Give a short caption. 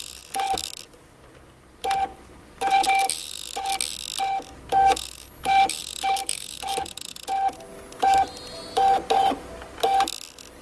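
Extruder stepper motor of a homemade RepRap Prusa Air 2 3D printer feeding filament in short pulses.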